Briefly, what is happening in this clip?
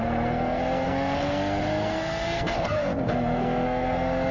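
Datsun Z's L28 straight-six engine, heard inside the cabin, accelerating through the gears of a swapped-in Nissan CD009 six-speed gearbox.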